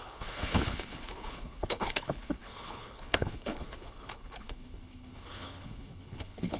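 Several sharp knocks and thuds over a low steady rumble, the loudest about a second and about three and a half seconds in.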